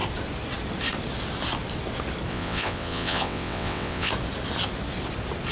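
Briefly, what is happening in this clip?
Game cards being flipped off a stack one at a time.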